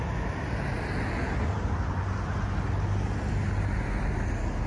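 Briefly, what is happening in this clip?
Passing road traffic: a steady low rumble with vehicles swelling by and fading.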